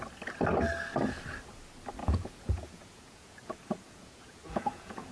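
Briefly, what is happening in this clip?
Spinning reel being cranked on a bent jigging rod under the load of a hooked amberjack, with irregular knocks and clicks of the rod, reel and kayak hull.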